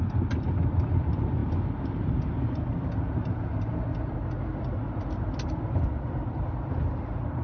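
Steady tyre and engine noise inside a car cruising on a freeway. A light ticking sounds about three times a second and stops about five and a half seconds in.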